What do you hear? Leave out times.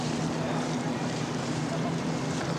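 A boat engine running at a steady low drone, under an even hiss of wind and water.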